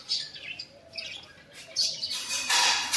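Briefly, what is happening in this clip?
Small birds chirping and tweeting repeatedly.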